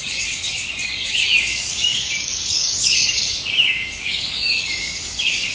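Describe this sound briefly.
Woodland birds chirping and singing over buzzing insects.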